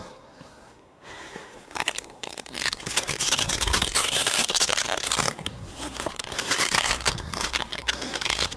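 Rolling camera bag's nylon fabric rustling and scraping as it is handled and moved about, getting louder and busier about one and a half seconds in.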